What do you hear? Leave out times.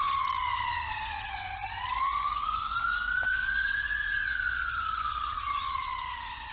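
A siren wailing.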